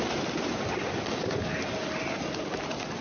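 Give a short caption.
A flock of feral pigeons landing and feeding on scattered seed.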